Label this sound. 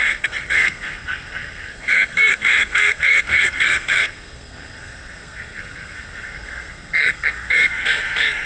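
duck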